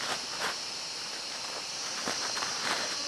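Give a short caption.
Steady high-pitched drone of forest insects.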